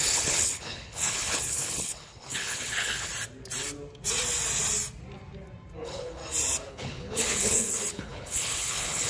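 Aerosol injector cleaner sprayed onto a motorcycle fuel pump and filter in repeated hissing bursts of about a second each, with short pauses between them, flushing out the dirt caught in the filter.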